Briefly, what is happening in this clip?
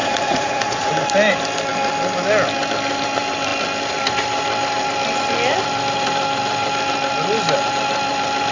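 A steady hum made of several even tones, with faint voices of people talking at a distance now and then.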